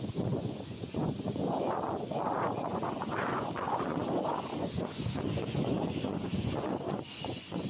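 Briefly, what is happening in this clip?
Wind buffeting the microphone: a loud, uneven rushing noise that surges and dips.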